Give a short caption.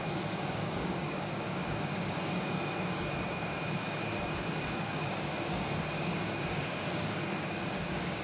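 Airbus A320 jet engine and airflow noise heard inside the cabin, a steady unchanging roar with a thin high whine running through it.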